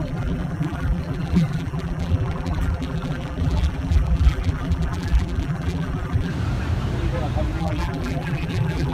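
Outdoor street ambience: a steady low rumble of road traffic with faint, indistinct voices in the background.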